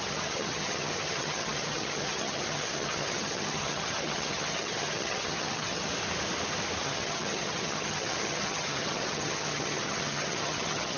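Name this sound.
waterfall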